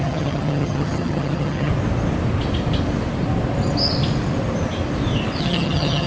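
Outdoor ambience of a steady low rumble with faint birdsong over it: a few short high chirps, then a quick run of repeated high notes near the end.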